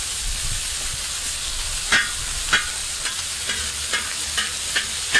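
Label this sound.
frying food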